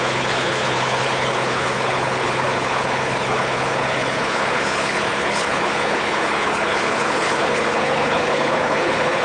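Vintage bus's engine labouring steadily as it climbs a hill under load.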